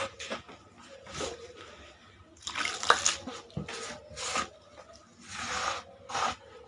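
A hand mixing flour and liquid into a shaggy dough in a large bowl: a string of soft rubbing, scraping swishes as the fingers rake through the flour against the bowl, the strongest about two and a half seconds in.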